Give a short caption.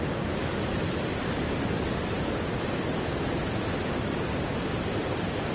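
Steady roar of Niagara Falls: an even, unbroken rushing of falling water.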